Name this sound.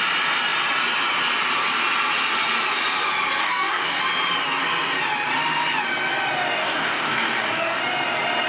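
kitchen machine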